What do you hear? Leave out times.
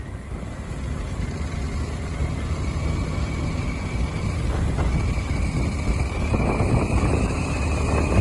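Motorcycle riding at road speed: wind buffeting the microphone over the engine and road noise.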